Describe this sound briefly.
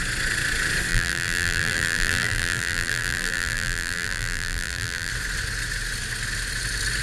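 Onboard sound of a racing go-kart's sealed Predator 212 cc single-cylinder engine held at speed, its note swelling slightly now and then, over a rough low rumble of wind on the camera.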